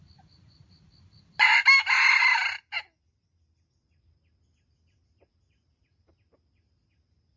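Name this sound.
rooster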